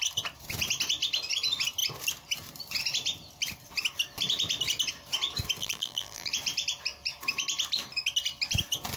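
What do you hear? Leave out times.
European goldfinches calling and twittering: continuous rapid runs of short, high chirps. These are the wild goldfinch's field calls, which the birds use to call to one another and which set a caged goldfinch singing.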